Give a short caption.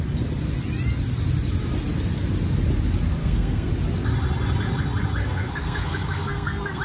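Steady rumble of road traffic.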